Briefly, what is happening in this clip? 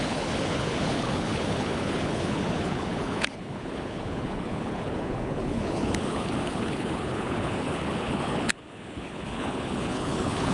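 Small Baltic Sea waves breaking and washing up on a sandy beach, a steady rushing surf with wind on the microphone.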